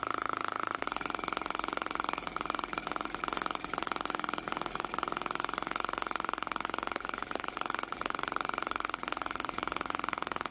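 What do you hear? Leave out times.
Eachine ET5S miniature horizontal two-cylinder model engine running fast with a rapid, even beat.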